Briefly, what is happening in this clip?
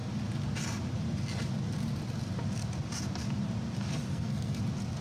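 Scissors cutting through folded paper: irregular snips with paper crackle.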